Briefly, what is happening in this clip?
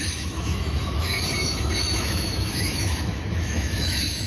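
Freight cars of a long Norfolk Southern manifest train rolling past with a steady low rumble.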